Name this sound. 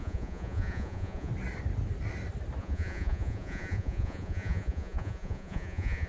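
bird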